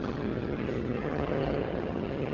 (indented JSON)
{
  "title": "Utena, Lithuania, vaccination centre",
  "date": "2021-05-05 09:05:00",
  "description": "just got Pfizer vaccine. and sitting required 10 minutes after the injection, I push \"rec\" on my recorder. ambience of local vaccination centre. large sport hall.",
  "latitude": "55.50",
  "longitude": "25.60",
  "altitude": "111",
  "timezone": "Europe/Vilnius"
}